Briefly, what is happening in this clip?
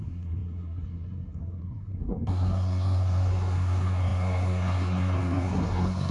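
New Holland T8050 tractor's diesel engine running steadily under load while pulling a disc harrow through stubble: a constant low drone.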